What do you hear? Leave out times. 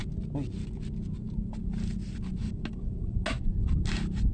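Machete chopping into a coconut's fibrous husk.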